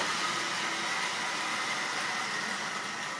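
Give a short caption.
Model railway train running on the layout's track, a steady whirring whine of its small electric motor and wheels on the rails.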